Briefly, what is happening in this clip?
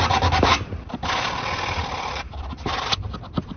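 Sandpaper on a cork sanding block rubbing back and forth across a windsurf fin, sanding down a UV-resin repair fill.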